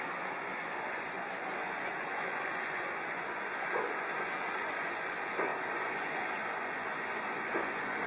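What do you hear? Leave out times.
DR Class 52 steam locomotive moving slowly.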